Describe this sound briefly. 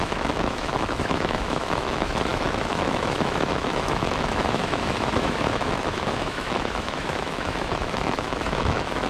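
Steady rain falling, a dense, even patter of drops that holds at the same level throughout.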